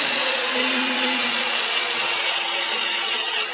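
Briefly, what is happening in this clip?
Mafell KSS300 portable circular saw starting up and cutting through a wooden board as it is pushed along its guide track.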